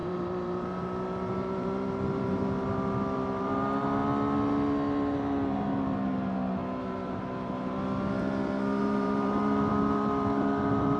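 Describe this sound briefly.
Triumph Street Triple RS's 765 cc three-cylinder engine running through its stock exhaust while riding at speed. The engine note holds steady in stretches and steps up and down in pitch a few times, with wind rush over the helmet-mounted microphone.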